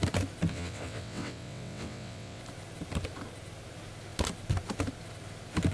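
Computer keyboard typing in three short flurries of key clicks with pauses between them.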